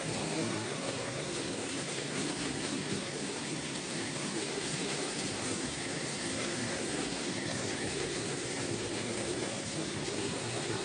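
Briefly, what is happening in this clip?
Märklin H0 model train, a BR 23 steam locomotive pulling wagons, running steadily along the track: an even whir of the motor and rolling wheels on the rails.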